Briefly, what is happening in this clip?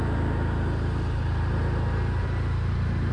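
Can-Am Outlander Max 1000 XTP quad's V-twin engine running under throttle, with tyres rolling on brick paving.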